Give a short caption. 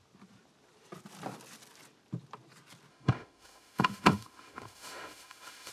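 Kitchen handling sounds: several sharp knocks and clatters.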